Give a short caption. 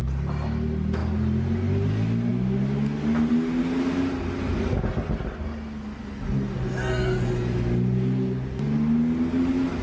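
Porsche 911 Turbo S twin-turbocharged flat-six pulling through city streets, heard from the open cockpit with the top down.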